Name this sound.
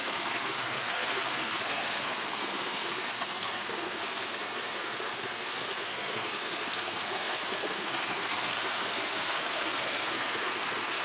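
spring water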